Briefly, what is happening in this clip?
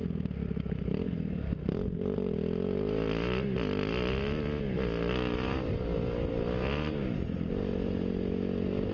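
Dirt bike engine running under way, its revs rising and falling again and again with throttle and gear changes.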